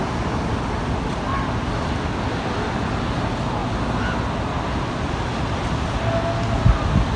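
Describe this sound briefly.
Steady wind blowing across the microphone over the distant wash of surf breaking on the beach.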